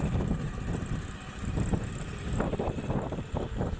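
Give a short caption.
Loud, uneven low rumbling outdoor noise.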